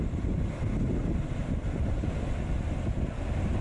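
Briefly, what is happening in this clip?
Sea waves breaking and washing up onto a rocky shore, under a steady low rumble of wind buffeting the microphone.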